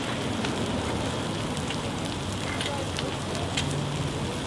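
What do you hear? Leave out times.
Brush and grass fire burning: a steady rushing hiss with scattered sharp crackles and pops from the burning vegetation.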